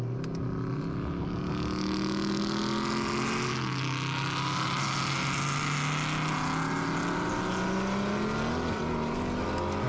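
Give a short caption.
Toyota GR Supra's engine heard from inside the cabin under hard acceleration on a race track.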